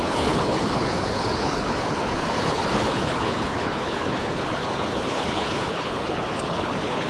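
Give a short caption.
Sea surf breaking and washing over a shallow rocky reef, a steady rushing that swells and eases.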